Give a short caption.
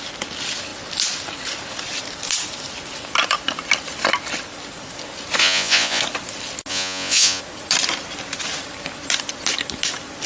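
Dry sticks being snapped and handled by hand.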